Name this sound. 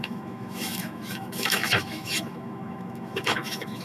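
paper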